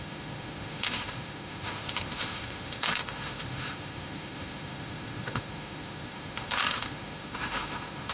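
Small metal clinks and clicks of sterling silver rings and links and steel pliers knocking together and against the bench top as a cold-connected chain is assembled. A few scattered, faint clicks, the sharpest about two and a half seconds in and a short cluster around six and a half seconds in.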